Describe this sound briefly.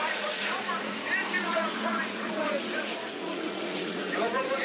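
Hobby stock race cars' engines running as the pack laps a dirt oval, heard from the grandstand with a voice over the track loudspeakers.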